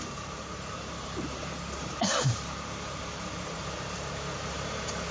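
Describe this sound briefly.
A motor vehicle passing by.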